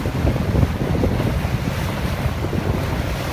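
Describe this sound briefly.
Motorboat under way across choppy water: a steady rush of wake and spray along the hull, with wind buffeting the microphone in gusts.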